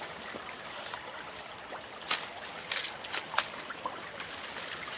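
Steady high-pitched insect drone, with a few sharp clicks and snaps as a thin stick is worked into a hole in a hollow log, the loudest a little over two seconds in.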